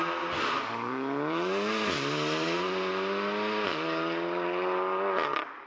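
Big-turbo Stage 3 MK7 VW Golf R's turbocharged 2.0-litre four-cylinder accelerating hard through the gears. The engine note climbs, drops sharply at each upshift, climbs again, then falls away suddenly near the end.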